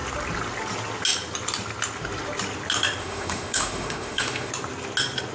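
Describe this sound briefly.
Irregular clinks and knocks on a metal cooking pan.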